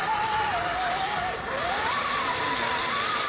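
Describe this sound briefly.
Radio-controlled scale crawler truck's electric motor and gearbox whining, the pitch rising and falling unevenly with throttle and load as it climbs.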